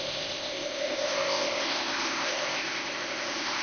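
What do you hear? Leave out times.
Single-disc rotary floor scrubbing machine running on a foam-soaked rug: a steady electric-motor hum over the hiss of the disc scrubbing the wet pile.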